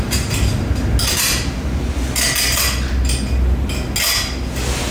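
Small metal plumbing fittings clinking and knocking together as they are handled and screwed together by hand, in scattered sharp taps with a quick cluster in the middle.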